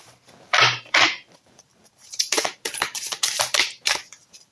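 Oracle cards being shuffled by hand: two papery swishes about a second in, then a run of quick card snaps.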